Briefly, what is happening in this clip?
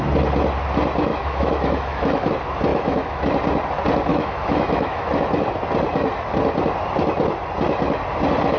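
An Indian Railways Garib Rath express of ICF coaches behind a WAP-5 electric locomotive passing at speed.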